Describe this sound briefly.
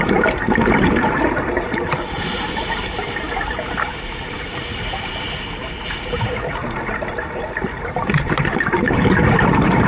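Scuba regulator breathing underwater.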